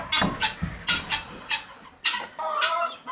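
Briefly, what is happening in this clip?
Chickens clucking.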